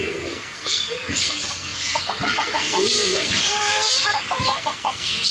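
Free-range hens clucking and calling in short bursts as they forage, mixed with higher chirps from small birds.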